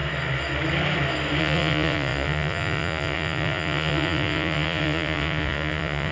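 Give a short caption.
Tricopter's three electric motors and propellers buzzing steadily with a low hum close to the camera.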